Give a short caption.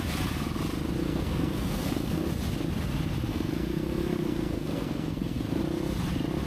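Several dirt-bike engines running together, idling and being blipped, the nearest one's pitch rising and falling again and again as the throttle is worked.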